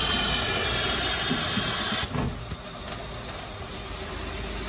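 Meat patty forming machine running: a steady mechanical hiss with a high whine that drops off abruptly a little over two seconds in, leaving a quieter machine running sound with a few faint ticks.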